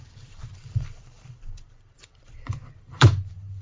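Handling noise of a burlap fabric sample being turned over and moved on a cutting mat: a few soft knocks and rustles, the loudest a sharp knock a little past three seconds in.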